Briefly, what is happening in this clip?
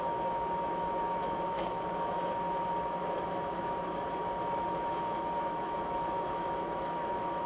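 Steady background hiss under a constant high-pitched whine, with no distinct sounds standing out.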